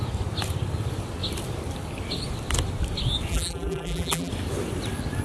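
Small live fish flapping and pattering against a bamboo trap and dropping into a pot as the catch is tipped out: scattered sharp clicks over a low rumble, with a few faint short bird chirps.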